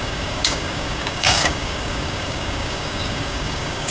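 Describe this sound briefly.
A metal spoon clinking and briefly scraping against a stainless steel soup pot a few times.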